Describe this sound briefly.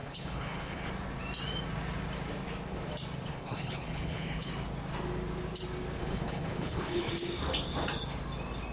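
Caged yellow-faced grassquits (tomeguín de la tierra) chirping.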